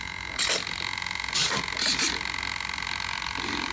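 Hands handling a foam RC model airplane: three brief rustles, about half a second to two seconds in, over a steady faint whine.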